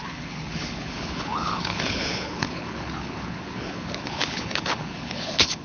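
Outdoor residential street ambience with faint distant voices, broken by several short, sharp clicks, the loudest near the end.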